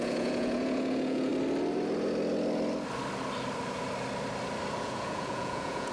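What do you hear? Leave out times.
Sound module of a radio-controlled Scania tractor unit playing a diesel truck engine note, running and revving.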